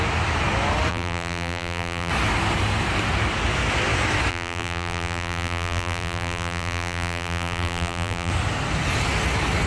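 Steady city road traffic: cars and motorcycles passing on a multi-lane street, a continuous low rumble of engines and tyres.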